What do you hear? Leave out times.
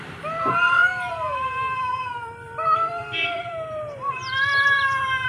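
Tabby cats yowling at each other in a standoff: long, wavering, drawn-out howls, about five of them, some overlapping. This is the threatening caterwaul of a territorial face-off.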